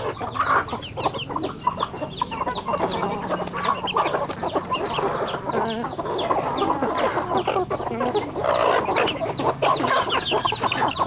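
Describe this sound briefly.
A flock of chickens clucking continuously and overlapping while feeding.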